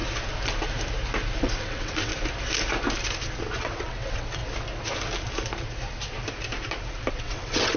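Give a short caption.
Packaging box of a neckband earphone set being handled and opened by hand.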